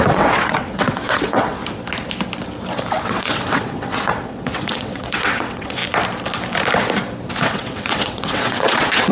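A cardboard shipping box being cut open with a small pen knife and its flaps and packing handled: irregular scratching, crinkling and crackling of cardboard and packing material.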